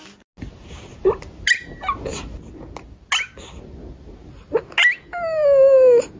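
A pet's short, high yelping cries several times, then one long call that falls slowly in pitch near the end.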